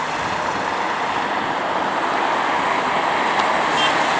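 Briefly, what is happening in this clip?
Jet noise from the four GEnx-2B engines of a Boeing 747-8 business jet in flight.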